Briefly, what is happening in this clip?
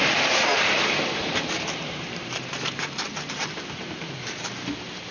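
Scattered crackles, clicks and rubbing from hand-washing a van's soapy bodywork.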